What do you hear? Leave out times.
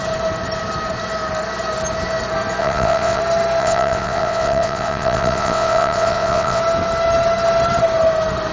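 Case IH 1056 XL tractor's six-cylinder diesel running under steady load while it pulls a tine harrow, with a strong, steady high whine over the engine.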